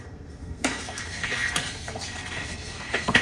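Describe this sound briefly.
A spoon stirring and scraping through stewed beans in a stainless steel pot, with a few sharp knocks of the spoon against the pot's side.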